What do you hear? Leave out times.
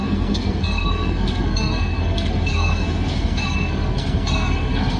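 EMD GP38 diesel locomotive.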